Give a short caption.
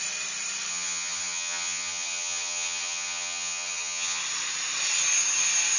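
Handheld circular saw running and cutting through a wooden panel, steady for most of the time.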